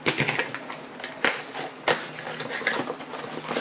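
Clicks, taps and rustling of sealed trading-card hobby boxes being handled on a table, with a couple of sharper knocks about one and a half and two seconds in.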